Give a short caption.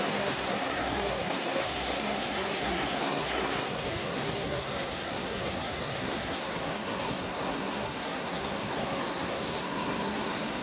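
Automatic matchbox-filling and match-making machinery running: a loud, steady mechanical din that changes abruptly several times.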